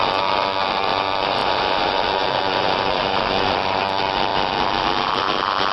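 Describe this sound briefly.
Tattoo machine buzzing steadily while its needle works ink into the skin of a forearm.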